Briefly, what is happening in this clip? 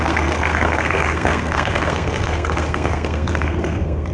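Audience applauding.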